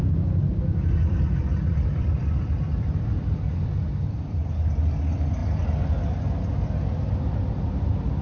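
Vehicle engines running with a steady low rumble.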